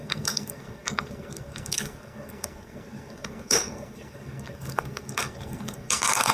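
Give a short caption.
Crunching and chewing of a lump of Snezhok chalk.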